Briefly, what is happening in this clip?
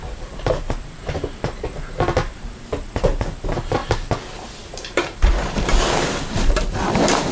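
Scattered light clicks and knocks of objects being handled.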